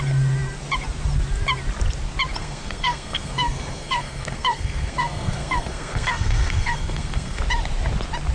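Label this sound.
bird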